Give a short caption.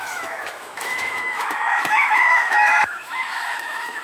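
Chickens clucking, with a rooster, over repeated sharp knocks and scrapes of hand tools striking packed earth and rubble.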